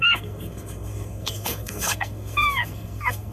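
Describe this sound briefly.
Newborn Pomeranian puppies squeaking and whimpering while nursing.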